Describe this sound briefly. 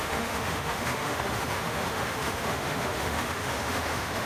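Bubbler fountain jet splashing up through the surface of a shallow stone-edged pond: a steady rush of water.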